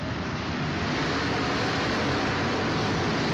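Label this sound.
stock car engines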